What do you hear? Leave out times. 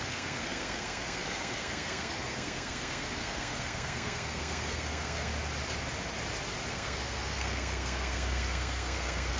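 Heavy tropical-storm rain falling steadily, an even hiss.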